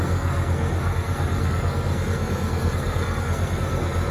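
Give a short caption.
Engines of two Bobcat skid-steer loaders running steadily as they carry the top section of a corn crib between them on pallet forks.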